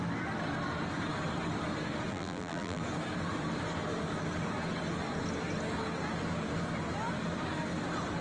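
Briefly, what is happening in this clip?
Ford pickup truck's engine running steadily at high revs under heavy load as it drags a weight-transfer pulling sled.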